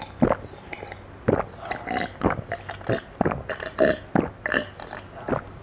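A person gulping water from a glass bottle, one swallow after another at an uneven pace.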